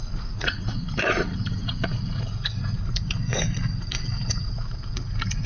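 People eating: scattered small chewing and mouth clicks, one sharper click about a second in, over a steady low rumble and a steady high, pulsing whine.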